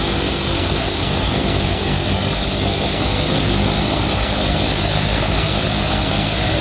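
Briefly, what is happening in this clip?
Ilyushin IL-14's 14-cylinder Shvetsov ASh-82T radial piston engine running steadily, its propeller turning.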